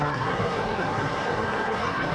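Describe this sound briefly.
Metal lathe running with a carbide boring bar taking a light half-millimetre pass in an aluminium alloy wheel's center bore: a steady mechanical drone with a steady high whine over it.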